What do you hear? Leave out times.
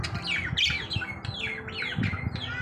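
Pet budgerigars chirping in their cage.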